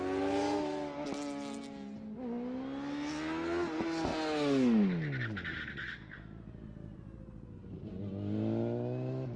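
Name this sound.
motorcycle engine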